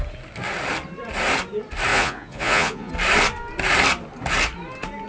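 Raw wool being carded by hand with a wooden, wire-toothed hand card: a steady rhythm of about eight rasping strokes, a little over half a second apart.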